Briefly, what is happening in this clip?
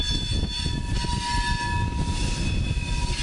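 Coal train hopper cars rolling past: a steady low rumble of wheels on rail.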